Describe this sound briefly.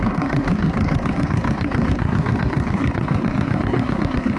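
Ursus C-330 tractor's two-cylinder diesel engine running steadily as the tractor is driven, its firing beats even and unbroken.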